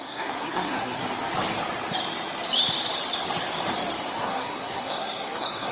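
Indoor basketball game: crowd chatter echoing in a large hall, with short high sneaker squeaks on the court a little before the middle and a single sharp knock just after.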